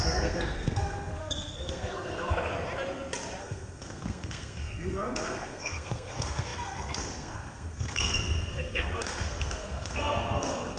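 Badminton play in a large gym: scattered sharp racket-on-shuttlecock hits and short high sneaker squeaks on the wooden floor, with voices from players across the hall and an echoing room sound.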